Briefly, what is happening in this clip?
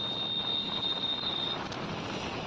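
Wind rushing over the microphone and road noise from a motorcycle riding at speed on a highway.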